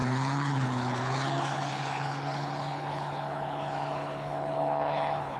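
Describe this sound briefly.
Giant CAP-232 RC aerobatic plane's 3W-684 two-stroke petrol engine and propeller at high power.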